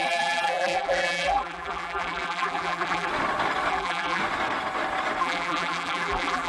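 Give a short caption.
Steam calliope of ten antique steam whistles on a 1914 Huber 25/55 steam traction engine playing a tune, one clear whistle note after another.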